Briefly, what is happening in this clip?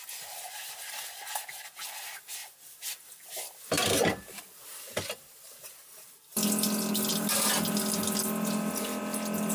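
Water running and dripping into a sink or container.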